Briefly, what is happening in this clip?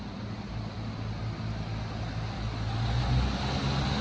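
Diesel railcar engine sound for a Kiha 85, played through a model layout's sound system as the train sets off.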